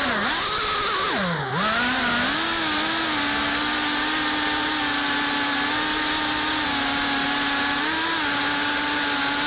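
FPV quadcopter's brushless motors and propellers whining, recorded by the quad's onboard camera over a hiss of air rush. The pitch dips sharply as the throttle is cut about one and a half seconds in, then climbs back and holds nearly steady with small surges.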